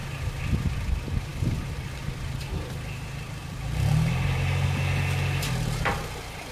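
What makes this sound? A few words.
boat engine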